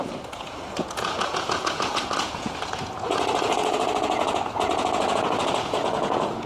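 Airsoft electric rifles firing on full auto in rapid, evenly spaced shots. A fainter run of fire comes first, then two long loud bursts of about a second and a half each near the middle, trailing off into a few short ones.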